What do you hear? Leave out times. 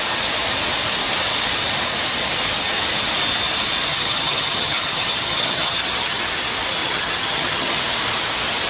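Steady rush of wind and engine noise inside a C-17's cargo hold in flight with the side paratroop doors open, carrying a faint high steady whine.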